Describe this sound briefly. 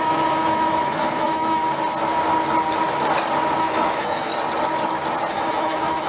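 Pillar drill running and its bit cutting through a steel flange, a steady high-pitched squeal over the motor's hum.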